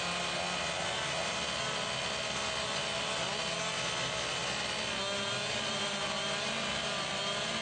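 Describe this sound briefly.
Several two-stroke chainsaws, Stihls among them, running together at high revs.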